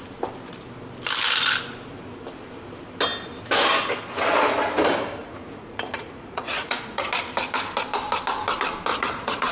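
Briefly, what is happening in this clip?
Barista bar work: glasses and metal utensils clinking and clattering.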